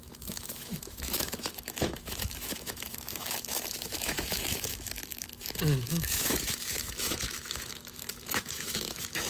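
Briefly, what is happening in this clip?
Plastic and packaging crinkling and rustling in the hands, with many small irregular clicks and snaps as a VHS tape case is handled and opened.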